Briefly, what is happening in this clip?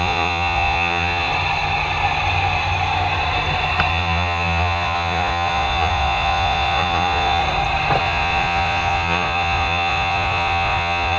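Diesel-electric locomotive idling, heard from inside its cab: a steady high whine over a low engine hum.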